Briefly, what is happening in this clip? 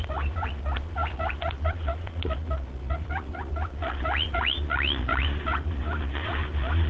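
A small animal squeaking.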